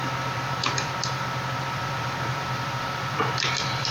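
A few faint clicks of a computer mouse and keyboard, about a second in and again near the end, over a steady low hum; otherwise near silence.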